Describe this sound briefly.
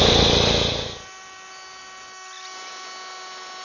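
Ingersoll Rand SCD Elite electric air compressor running and building tank pressure after new inlet finger valves and a new pressure switch were fitted.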